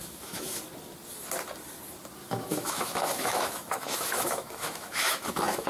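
Paper rustling and crinkling as a large cross stitch pattern chart and kit booklet are unfolded, shifted and laid flat on a table, in irregular bursts that come thicker in the second half.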